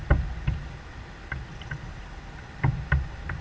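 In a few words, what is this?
kayak hull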